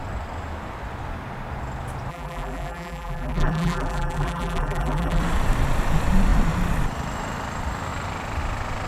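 Outdoor airport ambience: a low, uneven rumble with no clear engine tone. The background changes abruptly twice, getting louder about three and a half seconds in and dropping back about seven seconds in.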